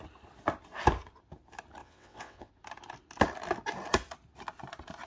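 Hands working the top flap of a cardboard Funko Pop box: scattered clicks and taps of cardboard, with sharp knocks about a second in and twice near four seconds, and a short scrape of cardboard between them.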